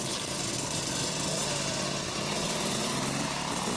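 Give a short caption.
A crowd of enduro dirt bike engines idling together.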